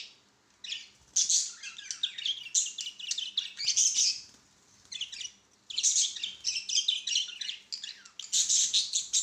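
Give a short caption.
A flock of budgerigars chattering and warbling, rapid strings of high chirps and squawks overlapping almost without pause.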